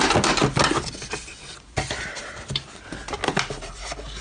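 Plastic air-box parts clicking and knocking as they are wiggled and pulled apart by hand: a quick run of clicks in the first second, then a few scattered taps.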